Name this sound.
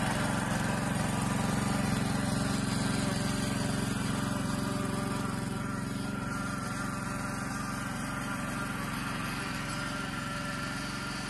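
walking tractor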